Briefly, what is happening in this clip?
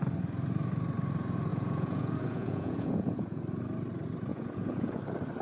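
Yamaha R15 V3's single-cylinder engine running steadily at cruising speed under the rider, with wind noise over it.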